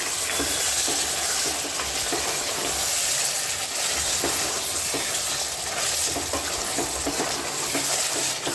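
Chicken curry sizzling in an aluminium pressure-cooker pot while a wooden spatula stirs it, with a steady hiss and many short scrapes and knocks of the spatula against the pot.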